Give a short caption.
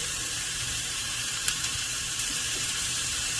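A 40-ounce ribeye searing on a hot ridged stovetop grill pan.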